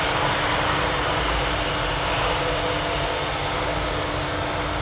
old elevator, naples. via della quercia
Naples, Italy